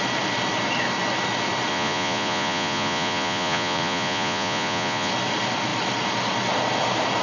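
Fire engine running steadily at close range, a continuous even engine noise that does not change.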